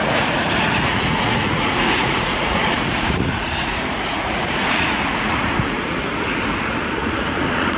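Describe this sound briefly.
A Japan Airlines Boeing 787's GEnx turbofan engines on final approach, gear down: a loud, steady jet rush with a high whine that slides down in pitch as the airliner passes.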